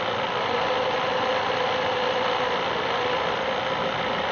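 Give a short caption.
DC 775 electric motor of a radio-controlled model boat driving its four-blade stainless propeller, heard from on board.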